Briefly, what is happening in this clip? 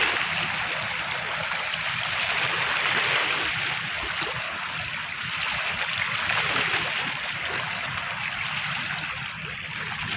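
Water washing and trickling over a pebbly shore.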